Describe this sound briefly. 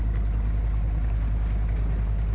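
Sailing yacht's inboard engine running steadily under power, a low, even drone that does not change.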